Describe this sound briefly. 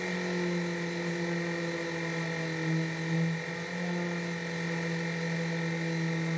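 A motor running steadily with a constant droning hum, its pitch wavering only slightly.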